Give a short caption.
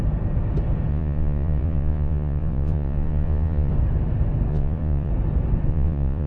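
Volvo FH truck driving on a wet road, heard inside the cab: a steady low drone of the diesel engine and tyres on wet tarmac, with a few faint ticks.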